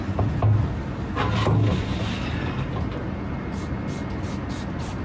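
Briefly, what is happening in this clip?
A large stainless-steel stockpot being scrubbed with a soapy sponge in a steel sink.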